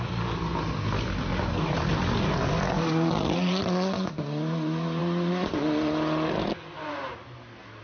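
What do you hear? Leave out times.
Rally cars passing one after another through a bend, engines revving hard, their pitch climbing and dropping with each gear change and lift-off.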